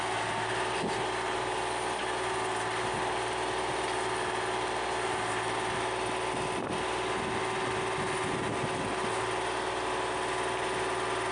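Yanmar YB251 mini excavator's diesel engine running steadily while the arm and bucket dig into gravel, with a sharp knock about six and a half seconds in and a few lighter clunks.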